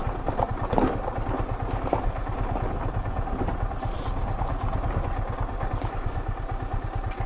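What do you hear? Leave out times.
Yamaha R15 V3 motorcycle's single-cylinder engine running steadily.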